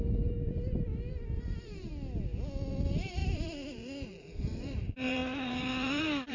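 Small two-stroke engine of a radio-controlled off-road truck, running with a steady high whine. Its pitch then falls and wavers as the throttle is eased and worked. After an abrupt cut about five seconds in, an engine runs steadily again at a lower pitch.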